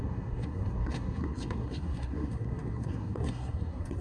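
Tennis ball struck by rackets several times in a doubles rally, as sharp pops, the loudest a little under two seconds in. Between the shots, players' shoes scuff on the hard court.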